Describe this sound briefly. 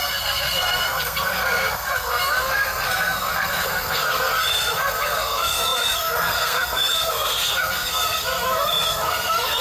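A dense flock of waterfowl calling continuously, many short calls overlapping into an unbroken chatter.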